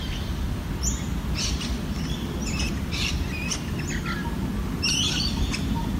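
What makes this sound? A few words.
bird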